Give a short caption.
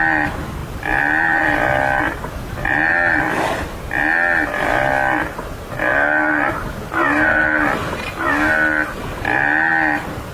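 Tamaraw (Mindoro dwarf buffalo) calling.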